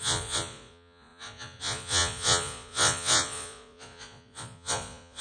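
Irregular metal clicks and ratcheting from a small hand tool turning the end-cap screws of a 12-volt hose-reel drive motor, snugging them finger tight.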